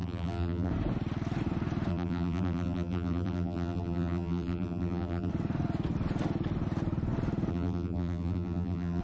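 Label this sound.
engine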